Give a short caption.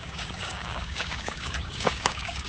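Shallow stream running and trickling over rocks.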